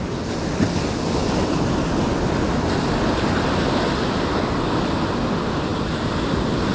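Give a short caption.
Ocean surf washing steadily onto the beach, with wind buffeting the microphone.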